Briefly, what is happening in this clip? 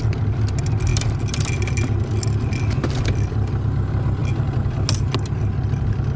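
Boat outboard motor running steadily at low trolling speed, a constant low drone.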